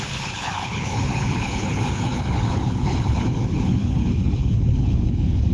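Boeing 757 freighter's jet engines rumbling as it rolls down the runway after touchdown on an emergency landing, growing slightly louder toward the end.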